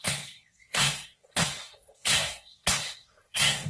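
Hands slapping against the thighs in a steady rhythm, six slaps about one and a half a second, each a sharp smack that fades quickly. This is a Chi Kung warm-up done with the knees flexing and a forceful breath out at each stroke.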